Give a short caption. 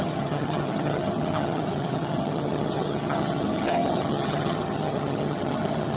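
Hitachi crawler excavator's diesel engine running steadily as it digs, with a few sharp knocks, the loudest late on.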